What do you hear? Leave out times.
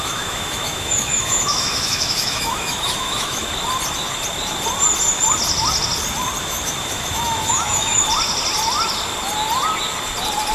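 Nature ambience of many overlapping short bird chirps and calls.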